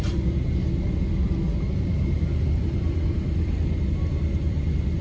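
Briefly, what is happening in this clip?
Cabin sound of a Boeing 777-300ER rolling on the ground after landing: a loud, steady rumble from its GE90 engines and airframe, with a thin steady whine above it.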